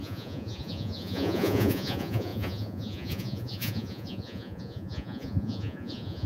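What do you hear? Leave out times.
Domestic pigeons' wings flapping as the flock is put up to fly, with some cooing.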